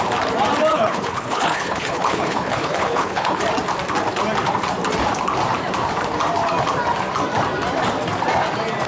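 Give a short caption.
Hooves of a group of ridden Camargue horses clip-clopping at a walk on a paved street, many hoofbeats overlapping throughout. People are talking around them.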